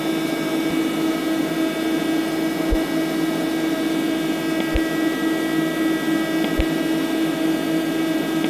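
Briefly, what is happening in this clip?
CNC milling machine.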